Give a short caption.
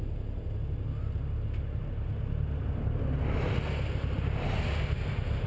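Ride sound from a Honda Gold Wing motorcycle at highway speed: steady wind rush over the microphone with the engine running underneath.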